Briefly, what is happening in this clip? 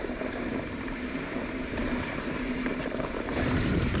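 Wind buffeting the microphone during a ride.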